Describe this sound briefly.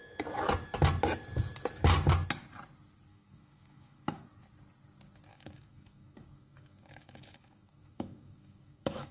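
A metal spoon stirring thick, blended lentil soup in a metal cooking pot, scraping and knocking against the pot's sides and bottom.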